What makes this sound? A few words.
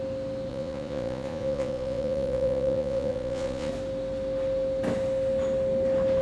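subway train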